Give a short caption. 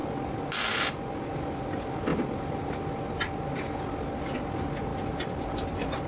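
Welder laying a series of short tack welds on old body sheet metal, with six crackling bursts.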